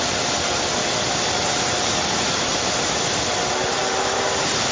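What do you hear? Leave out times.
Hilti diamond core drill running steadily, its 180 mm core bit grinding into the wall under hand feed: a constant motor noise with a faint whine that wavers slightly in pitch.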